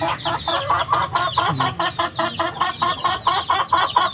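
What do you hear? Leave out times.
Chickens calling: a steady stream of short, high, falling peeps.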